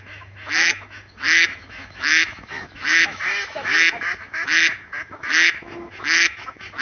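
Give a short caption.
Waterfowl calling.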